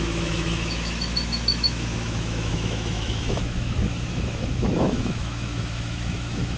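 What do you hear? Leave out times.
Kubota MU4501 tractor's four-cylinder diesel engine running steadily as it drives a rotavator through a flooded, muddy field.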